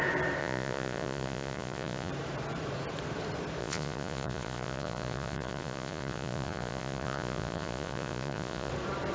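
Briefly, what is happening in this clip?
Room tone of a large indoor hall.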